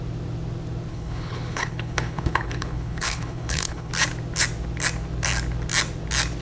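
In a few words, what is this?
ratchet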